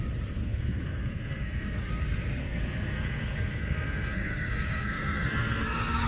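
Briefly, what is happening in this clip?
Model Magnus-effect twin rotorcraft flying past, its spinning rotors whirring over a steady low rumble.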